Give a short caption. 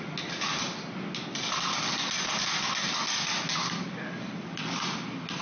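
Small toy radio-controlled car driving in short spurts.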